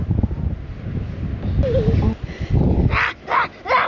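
Wind buffeting the microphone, then from about three seconds in a run of short, high-pitched squeals of laughter.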